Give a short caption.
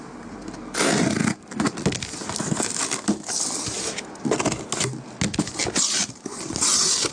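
A cardboard shipping case being opened and the hobby card boxes inside handled: irregular scraping, rustling cardboard and knocks as boxes are slid out and set down on a table.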